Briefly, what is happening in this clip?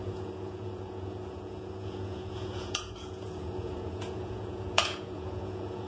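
A metal spoon mixing salad in a ceramic bowl.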